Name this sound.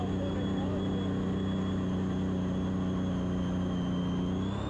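jet ski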